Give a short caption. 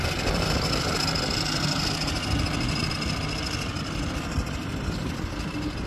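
Diesel engine of heavy earth-moving machinery running steadily, with a higher steady whine above the engine note.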